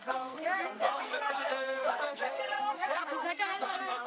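Crowd of many voices talking and calling out over one another, loud and close.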